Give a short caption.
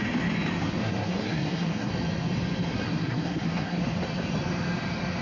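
BNSF freight train's covered hopper cars rolling past close by.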